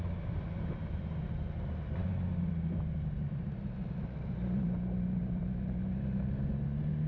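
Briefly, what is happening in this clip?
Motorcycle engine running under way, heard close from the riding bike.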